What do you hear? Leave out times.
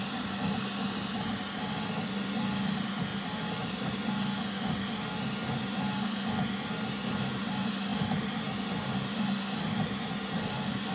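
xBot FDM 3D printer running a print: a steady fan hum with the stepper motors whining over it, their pitch wavering up and down as the print head moves.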